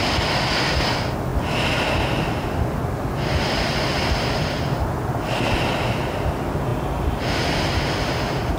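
Slow breathing in and out through one nostril: about three breaths, each in-breath and out-breath a soft airy hiss lasting a second or two, the hiss alternating between a higher and a lower pitch.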